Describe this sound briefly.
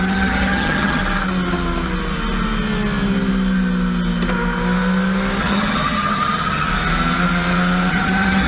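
Legends race car's Yamaha four-cylinder motorcycle engine heard from inside the cockpit while racing.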